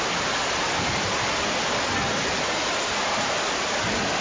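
Heavy storm rain hissing steadily on a tent canopy, with no let-up.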